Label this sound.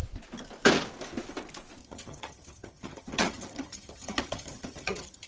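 sheep hooves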